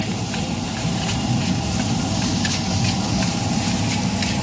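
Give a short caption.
Fried rice being stir-fried in a large metal wok: a metal spatula scraping and clicking against the pan over a steady sizzle.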